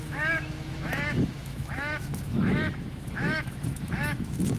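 A duck quacking over and over, about one quack every two-thirds of a second.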